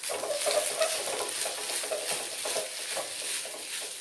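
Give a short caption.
A steel spoon clinks and scrapes against a steel plate and the kadai as cooked rice is knocked off into the pan, in a few sharp separate clinks.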